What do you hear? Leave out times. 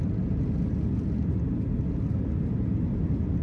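Boeing 737-900's CFM56-7B jet engines at takeoff thrust, heard from a cabin window seat over the wing through liftoff and initial climb: a loud, steady rumble with a faint high whine above it.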